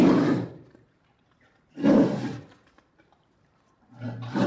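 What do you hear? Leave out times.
Bear roaring: five loud, rough roars. The last three come almost back to back.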